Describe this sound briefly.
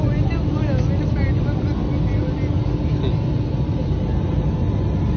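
Jet airliner cabin noise: engines and airflow making a loud, steady low rumble.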